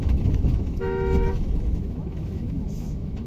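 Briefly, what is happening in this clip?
Cabin rumble of a KamAZ-6282 electric bus rolling slowly, with a steady hum.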